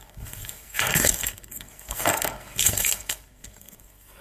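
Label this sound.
plastic wrapper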